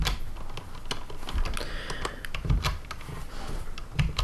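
Computer keyboard keys being pressed: a scattering of irregular, separate key clicks as shortcut keys are typed.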